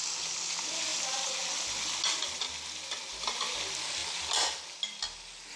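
Sliced tomatoes tipped into hot oil with frying onions in a karahi, setting off a steady, louder sizzle. A spatula stirs and scrapes in the pan with a few sharp knocks, the loudest about four and a half seconds in.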